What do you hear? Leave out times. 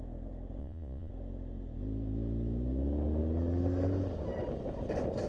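Motorcycle engine accelerating.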